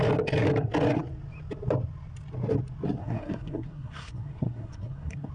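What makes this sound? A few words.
spoon scraping frost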